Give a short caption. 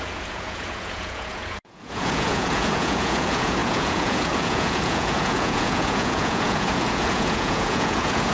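A shallow stream running over stones.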